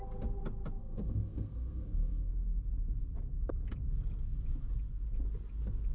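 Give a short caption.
Car driving: a steady low rumble of road and engine noise.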